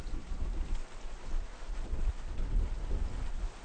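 Wind buffeting the microphone in gusts of around 20 to 25 miles an hour: a loud, uneven low rumble.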